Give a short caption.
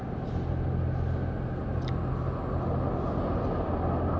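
RER C Z 20500 double-deck electric train approaching through the tunnel into an underground station, its rumble growing steadily louder over a steady low hum.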